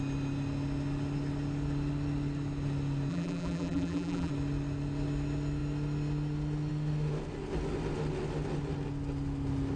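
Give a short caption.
Caterham 420R's 2.0-litre Ford Duratec four-cylinder engine heard from the cockpit under way, its note rising and falling with throttle.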